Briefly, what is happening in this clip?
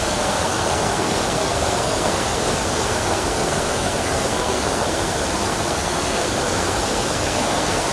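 Steady background hiss and hum of a busy open space, with faint, indistinct voices.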